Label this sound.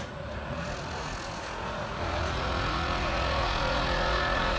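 massage gun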